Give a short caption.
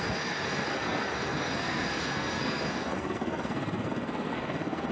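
Turbine engines and rotors of military rotorcraft running: first a CMV-22B Osprey tiltrotor on deck and climbing away.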